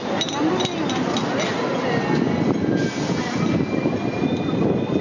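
Hong Kong double-decker electric tram running on street track: a steady rumble and rattle of steel wheels on rail, with a quick run of clicks near the start and a faint high wheel squeal over the second half.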